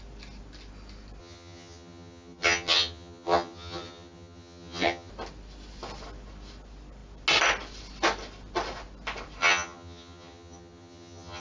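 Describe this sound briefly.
Small tools and parts handled on a workbench while heat-shrink sleeving is fitted over freshly soldered wires: scattered clicks and light clatter at irregular intervals, a handful louder than the rest.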